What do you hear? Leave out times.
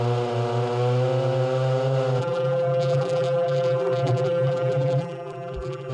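Ported Homelite Super XL two-stroke chainsaw running at full throttle through a large log, held at a steady high pitch.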